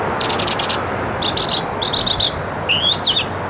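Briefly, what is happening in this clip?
A mockingbird singing a long, quick run of short chirping notes over a steady background noise.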